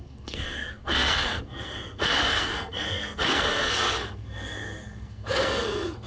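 A person blowing hard with their breath onto a thermostat's temperature probe and heater cartridge to cool them: four strong puffs with quieter in-breaths between them.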